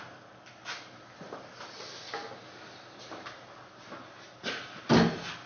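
Scattered light knocks and clicks, with one heavier, dull thump just after five seconds in.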